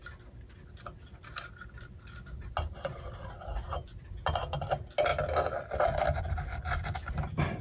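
Handling noise of a clock movement being seated by hand into a wooden clock case: faint scattered clicks and taps at first, then louder rubbing and scraping of the metal movement against the case from about halfway through.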